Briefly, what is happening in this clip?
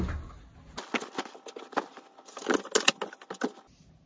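Handling sounds of making jam toast: a fork scraping and clinking on a ceramic plate while jam is spread and the toast torn apart.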